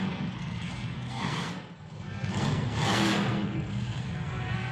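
Monster truck engine running hard under heavy throttle, surging twice as the driver stabs the gas, over a steady low engine note.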